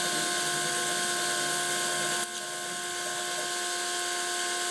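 CNC-converted Grizzly G0704 milling machine cutting Delrin sheet with an end mill: a steady whine at several fixed pitches over the hiss of the cut. A short click comes about halfway through, after which the sound is slightly quieter.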